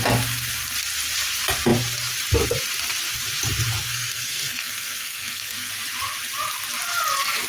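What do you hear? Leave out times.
Diced turkey meat frying in a pan under a glass lid, a steady sizzling hiss with scattered pops and clicks.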